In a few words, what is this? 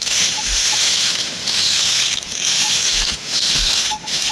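metal detector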